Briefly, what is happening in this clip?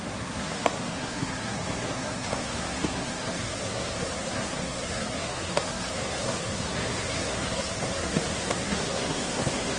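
Rushing water from a rocky river's rapids, a steady hiss that grows louder and louder.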